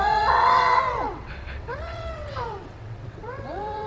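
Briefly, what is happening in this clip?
Domestic cats caterwauling in a standoff.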